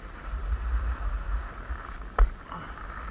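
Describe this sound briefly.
Skis sliding and scraping on snow under gusts of wind rumbling on the microphone.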